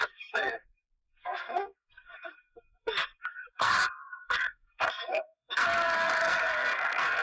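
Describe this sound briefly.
Short wordless vocal sounds from a person, coming in bursts with pauses between them.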